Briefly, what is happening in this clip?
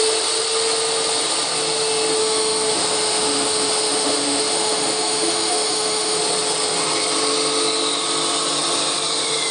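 Parkside PMB 1100 A1 metal-cutting bandsaw.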